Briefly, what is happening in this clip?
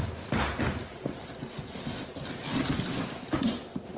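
Cotton dust bag rustling as it is pulled off a canvas-and-leather dog carrier.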